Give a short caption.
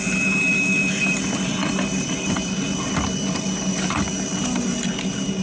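Gas torch burning steadily with an even hum, heating gold jewelry and chain in a ceramic crucible to melt it down; a few faint clicks sound over it.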